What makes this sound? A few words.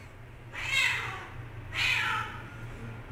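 animal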